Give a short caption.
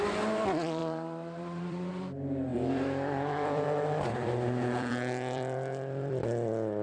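Rally cars, among them a Hyundai i20 WRC, accelerating hard out of hairpin bends. Each engine's pitch climbs and breaks again and again as it upshifts, and one car after another passes.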